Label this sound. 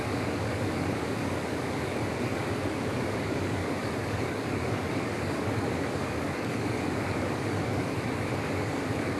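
river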